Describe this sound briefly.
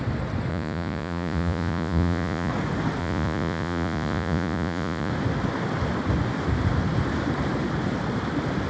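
A small stream running over rocks, a steady rush of water, with wind gusting on the microphone underneath.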